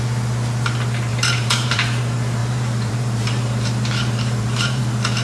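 Light metal clicks and clinks as bolts are handled and the gearbox assembly is fitted back onto a steel transplanter frame. The clicks are scattered, several in quick succession, over a steady low hum.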